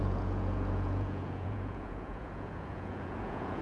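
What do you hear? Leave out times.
Road traffic.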